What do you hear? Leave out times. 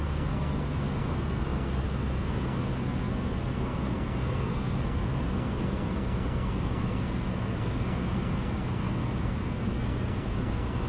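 Cessna 152's four-cylinder Lycoming engine and propeller running, a loud steady drone.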